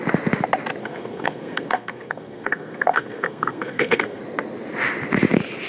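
Irregular clicks and knocks of hard plastic as a Mega Bloks drop pod toy is handled and its panels are opened, loudest about two seconds in and again around four seconds in.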